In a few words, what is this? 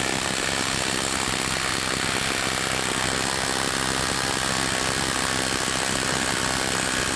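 impact wrench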